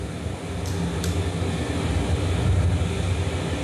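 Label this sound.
ambient drone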